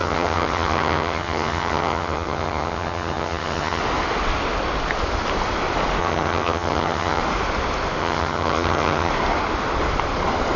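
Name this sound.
ocean waves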